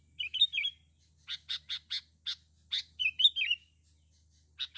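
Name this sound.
bulbul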